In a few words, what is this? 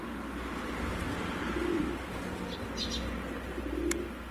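pigeon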